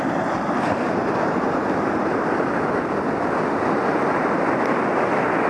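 Surf breaking and washing up the beach, a steady rushing noise mixed with wind on the microphone. It begins abruptly just after the start.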